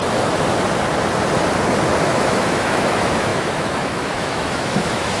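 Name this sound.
ocean waves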